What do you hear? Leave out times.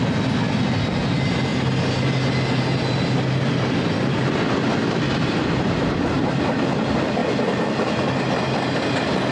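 Freight cars of a long mixed freight train rolling past: steel wheels running on the rails with a steady, even noise and a low hum through it.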